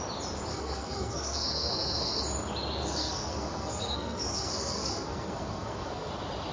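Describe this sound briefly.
A few clicks.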